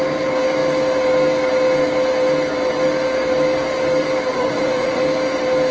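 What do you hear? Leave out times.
Electric stand mixer's motor mixing cookie dough.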